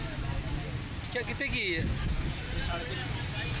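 Street-market background: a steady low rumble of road traffic, with a voice speaking briefly in the middle.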